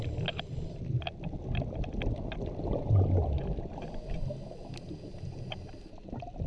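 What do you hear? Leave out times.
Scuba regulator exhaust.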